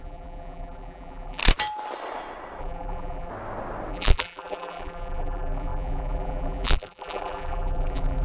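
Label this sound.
submachine gun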